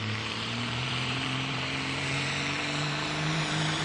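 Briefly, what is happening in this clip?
John Deere 4840 tractor's turbocharged six-cylinder diesel running flat out under full load as it drags a pulling sled.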